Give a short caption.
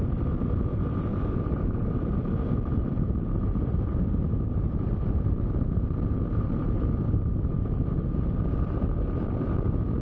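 Motorcycle cruising at steady highway speed: engine running with heavy wind rush on the microphone, and a steady high whine running underneath.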